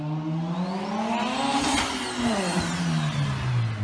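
A car engine revving hard as the car speeds past. Its pitch climbs as it approaches, peaks loudest about halfway through, then drops steeply as it moves away.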